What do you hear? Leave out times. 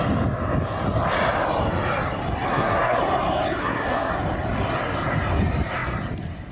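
Radio-controlled scale model Fouga Sylphe flying past under its small jet engine.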